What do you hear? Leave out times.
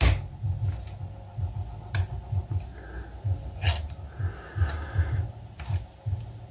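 Hook pick working the pin stack of an American Lock 1100 padlock: a series of sharp, crisp clicks as serrated pins and spools catch and set.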